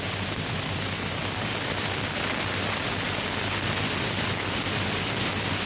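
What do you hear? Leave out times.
Electric-motor-driven wheat cleaning machine running steadily.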